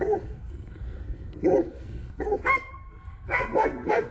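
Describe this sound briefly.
A dog barking repeatedly.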